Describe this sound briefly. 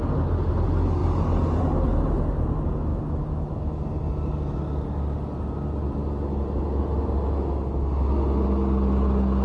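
Heavy diesel trucks driving past close by, engines rumbling over tyre noise.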